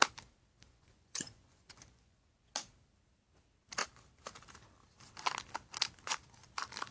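Small plastic Shopkins blind pack crinkling as it is handled and torn open by hand: a few sharp crackles at first, then denser crinkling from about halfway.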